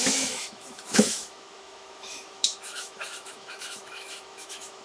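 Felt-tip marker writing on a cardboard box, heard as a run of faint short scratchy strokes from about two seconds in. Before that the cardboard box is handled with a rustle, and there is a brief louder sound about a second in.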